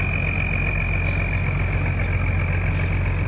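A river cargo barge's diesel engine running steadily at close range as the barge passes: a deep, even drone with a steady high whine over it.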